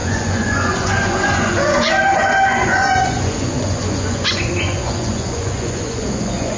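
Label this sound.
rooster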